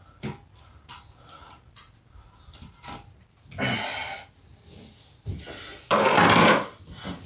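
Handling noises as a man climbs down a folding step ladder: scattered light clicks and knocks, a rustling scrape about three and a half seconds in, and a louder, longer scrape about six seconds in.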